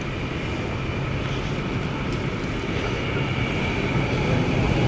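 Modern low-floor electric tram rolling slowly in alongside the platform close by: a steady rumble of wheels on rail with a faint electric motor whine, growing a little louder as it passes.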